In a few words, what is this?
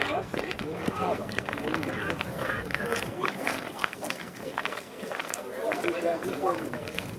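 crowd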